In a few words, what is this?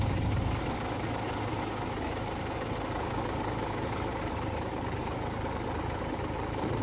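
bus engine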